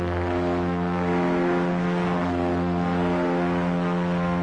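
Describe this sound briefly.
A small plane's engine and propeller running steadily during the takeoff roll and climb-out, heard from inside the cabin as a loud, even drone with one strong low tone and its overtones.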